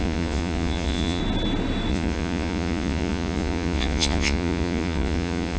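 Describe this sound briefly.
Steady engine and road hum of a car, heard from inside the cabin through a dashcam microphone.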